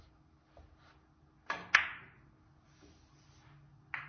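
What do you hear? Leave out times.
Four-ball carom billiard shot.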